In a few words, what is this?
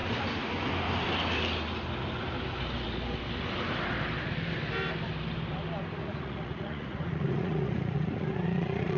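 truck engine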